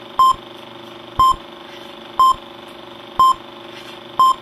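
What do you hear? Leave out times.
Film-leader countdown beeps.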